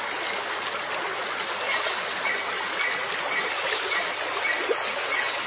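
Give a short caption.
Steady trickling, splashing water in an aquarium.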